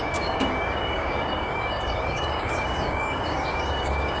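A British level crossing's warning alarm sounding while the barriers lower: a repeating two-tone yodel, about two cycles a second. Birds chirp above it, and there is a single sharp click about half a second in.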